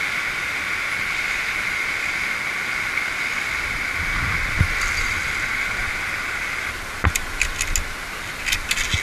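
Footsteps crunching on a gravel ledge path and the clicks and clinks of via ferrata climbing gear on the steel cable, over a steady hiss that stops about two thirds of the way through. A sharp click about two thirds in is the loudest sound.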